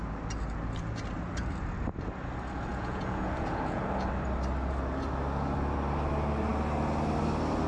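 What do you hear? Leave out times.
Wind rumbling on a bicycle-mounted action camera's microphone, mixed with road traffic passing alongside, with scattered light clicks.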